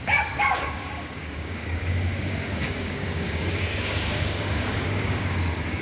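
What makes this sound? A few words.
animal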